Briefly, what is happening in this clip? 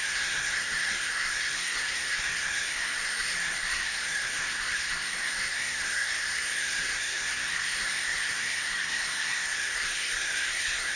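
Snowmobile running at a steady cruising speed: a constant engine drone with a steady high whine, under heavy wind rush on the microphone.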